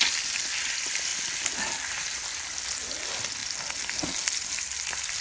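Flour-breaded smelts frying in hot canola oil in a pan: a steady sizzle with many fine crackling pops.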